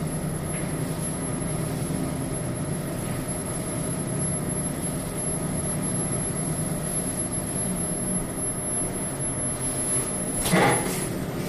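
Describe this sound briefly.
Kone MonoSpace machine-room-less elevator car travelling upward, a steady low hum of the ride.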